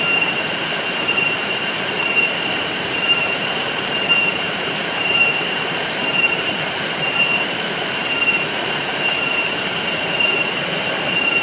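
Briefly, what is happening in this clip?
Shallow rocky forest stream trickling and splashing over stones, with an insect chorus over it.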